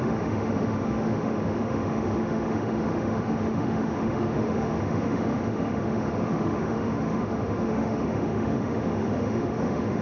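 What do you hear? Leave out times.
Cabin noise inside a Bombardier CRJ-200 regional jet on approach.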